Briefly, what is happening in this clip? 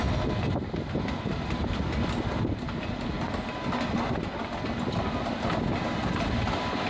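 Passenger train hauled by a WAP-7 electric locomotive rolling past.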